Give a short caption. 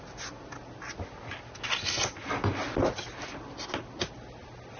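Hands handling small paper pieces and embellishments on a wooden tabletop: scattered light paper rustles, taps and clicks.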